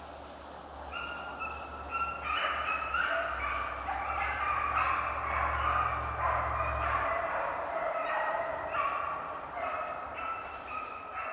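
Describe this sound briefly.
A pack of deer hounds baying, many drawn-out bawls and yelps overlapping one after another, the sound of the dogs having jumped a deer and running it.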